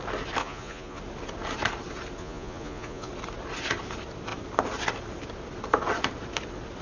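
Plastic pocket pages in a ring binder being turned one after another, each turn a brief, soft rustle of plastic sleeves and paper.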